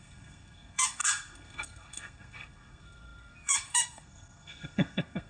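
A rubber dog-toy squeaker squeezed twice in quick succession, and again in another quick pair a few seconds later: high, wavering squeaks used to get a dog's attention. A few shorter, lower sounds follow near the end.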